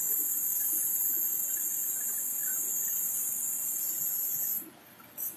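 A steady, high-pitched hiss that cuts off suddenly about four and a half seconds in, over a faint low rumble.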